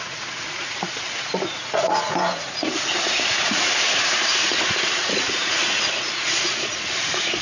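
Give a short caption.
Pieces of meat and tomato sizzling in a hot pot and being stirred with a wooden spoon.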